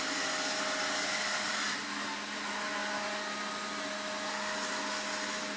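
Aiibot V9S robot vacuum cleaner running across a hard laminate floor: the steady whir of its brushless suction motor with a low hum, dropping a little in level about one and a half seconds in.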